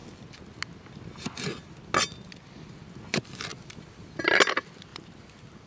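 Serbian chef's knife slicing through a small red onion on a wooden board: a few separate crisp cuts with knocks of the blade on the wood, the loudest and longest crunch about four and a half seconds in.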